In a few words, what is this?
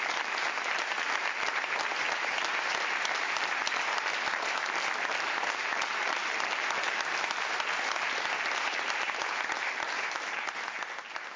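audience applause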